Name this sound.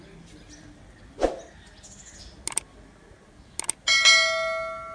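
bell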